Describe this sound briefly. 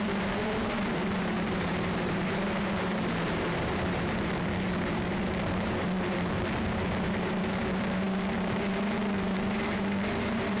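Blade 350 QX3 quadcopter's four brushless motors, heard close through the onboard camera.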